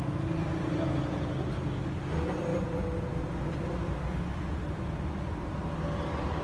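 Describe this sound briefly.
Busy street and market background noise, mainly a steady low rumble of passing traffic that swells louder briefly a few times.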